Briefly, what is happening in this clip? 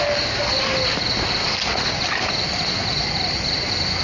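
A steady, faint chorus of night insects, crickets trilling at one high pitch. A few short snaps and rustles of dry grass underfoot break in.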